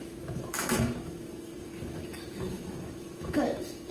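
A plastic dish soap bottle being handled: one sharp click about a second in, then faint small rustles as it is turned over, with a low steady hum in the background.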